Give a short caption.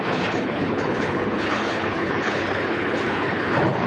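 Old Mohr harbour crane (built 1976) working a coal unloading: loud, steady mechanical clattering and rattling over a low hum as it slews and lowers its grab bucket.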